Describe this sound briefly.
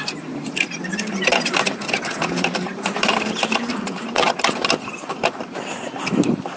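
Light metallic clicks and scrapes of a screwdriver working the screw terminals of a subwoofer amplifier board as a power wire is fastened in, in several quick clusters with short pauses between.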